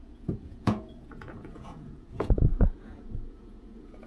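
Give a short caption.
Kitchen items handled on a countertop: scattered clicks, knocks and light clatter of plastic containers and coffee-maker parts being picked up, opened and set down.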